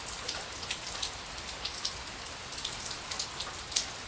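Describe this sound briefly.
Steady rain falling, with many distinct drop taps over the even hiss.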